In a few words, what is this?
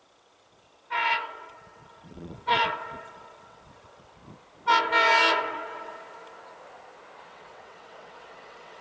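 train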